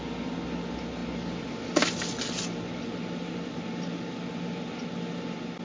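A steady hum and hiss, with one short crash about one and a half seconds in that lasts under a second.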